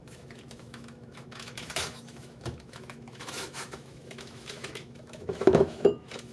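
Paper mix packets rustling and crinkling, with scattered light clicks and taps as a clear plastic container is handled on a countertop. A louder knock comes near six seconds in.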